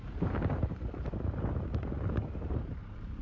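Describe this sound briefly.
Wind buffeting the phone's microphone: a steady, loud low rumble.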